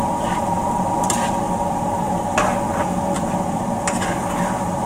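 Metal spoon stirring fried dried fish and peppers in a nonstick frying pan, with several sharp clicks and scrapes against the pan, over a steady hum.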